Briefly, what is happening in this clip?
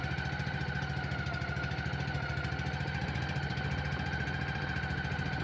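Outrigger boat's engine running steadily while towing an inflatable tube.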